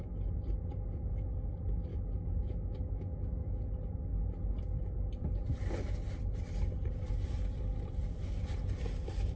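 Steady low hum inside a semi-truck's cab, with faint clicks and rustles of someone eating a wrapped sandwich and a louder rustle about five and a half seconds in.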